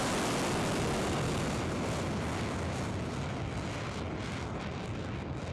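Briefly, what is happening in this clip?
Rocket motor of a ballistic missile launched from a rail car: a loud steady rushing noise that slowly fades as the missile climbs away.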